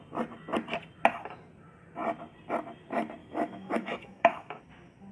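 Steel scissors snipping through thin cotton cloth, cutting strips in a quick series of short cuts, about two or three a second, with a few sharper clicks as the blades close and a short pause about one and a half seconds in.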